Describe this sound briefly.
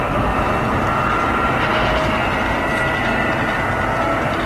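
S-Bahn electric multiple unit pulling away from the station, a steady rumble of wheels on rails with a faint electric whine that rises slowly in pitch as it gathers speed.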